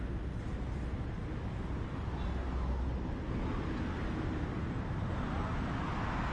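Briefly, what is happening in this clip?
Road traffic heard from a moving bicycle: a steady low rumble with cars and motorcycles swishing past now and then.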